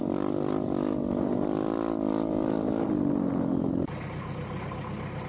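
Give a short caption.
Motor vehicle engine running and revving over a rough dirt trail, its pitch rising and falling, with rattling.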